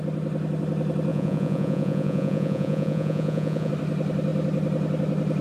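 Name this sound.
truck engine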